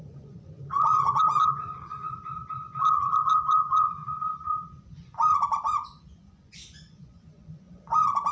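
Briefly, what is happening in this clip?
Zebra dove (perkutut) of the gedong mengo type singing in its cage.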